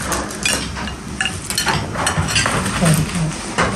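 Cutlery and dishes clinking during a meal at the table: a scattered string of short taps and clicks as food is picked from plates and a basket.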